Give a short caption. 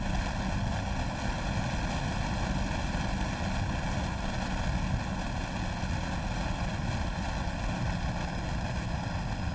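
Motorcycle riding at speed.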